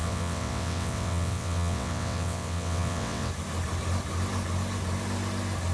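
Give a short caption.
Freshly built, turbocharged GM Vortec 4200 inline-six on its first start after oil priming.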